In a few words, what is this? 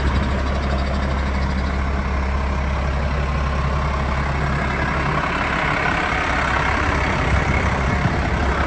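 tractor engine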